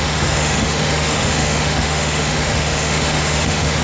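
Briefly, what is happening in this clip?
John Deere tractor engine running at a steady, unchanging speed while the tractor drives along a gravel road, with tyre noise from the gravel beneath it.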